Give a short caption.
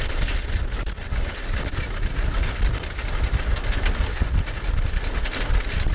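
Model T rail speeder running along railroad track: engine running and steel wheels rolling on the rails, with heavy wind noise on the microphone.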